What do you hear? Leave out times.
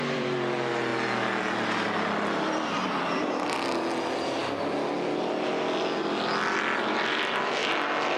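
V8 racing cars running close together, their engines revving up through the gears and dropping in pitch on downshifts into corners, several engine notes overlapping throughout.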